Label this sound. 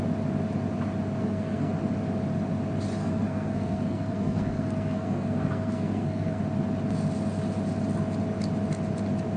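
kitchen hum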